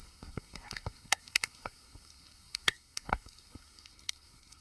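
Raindrops striking the action camera's housing: a scatter of irregular sharp taps and small thuds, about fifteen of them over four seconds, with no steady sound beneath.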